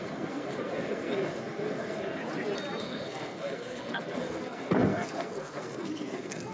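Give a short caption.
Indistinct crowd chatter and voices around a boxing ring during the break between rounds.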